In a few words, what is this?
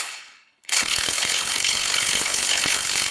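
power tool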